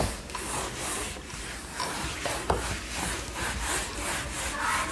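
A duster wiping marker writing off a whiteboard in repeated back-and-forth rubbing strokes, with a couple of light knocks of the duster against the board.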